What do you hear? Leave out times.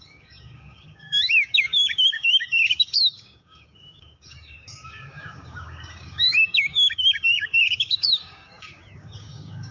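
Oriental magpie-robin singing in repeated loud phrases of fast, varied whistled notes.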